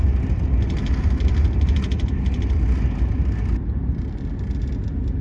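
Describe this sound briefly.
Enterprise passenger train running at speed, heard from inside the carriage: a steady deep rumble of wheels and running gear, with a few faint clicks from the track.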